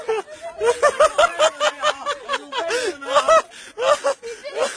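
A woman's high-pitched voice in short, broken bursts of laughter and gasps, mixed with a few words, on a glass cliff walkway.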